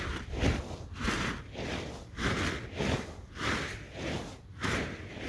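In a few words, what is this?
tarp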